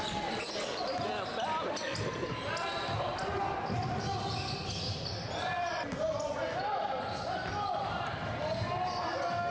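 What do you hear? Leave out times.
Live game sound from an indoor basketball court: a basketball bouncing on the hardwood floor and the knocks of play, under indistinct shouts and talk from players and spectators, echoing in the large hall.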